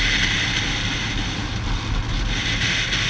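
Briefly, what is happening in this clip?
Yamaha YZF-R6 inline-four motorcycle engine running steadily under way, with a few brief dips in level.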